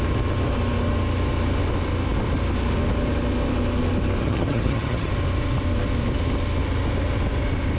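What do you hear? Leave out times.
Motorcycle engine running steadily at cruising speed on a gravel track, the engine note drifting gently up and down, under a layer of wind and road noise.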